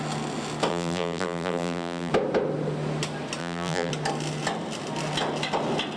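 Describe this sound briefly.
Factory floor on a car-body assembly line.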